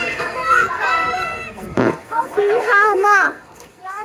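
A young child's high-pitched voice calling and vocalizing without clear words, in gliding tones, with a single sharp thump about halfway through.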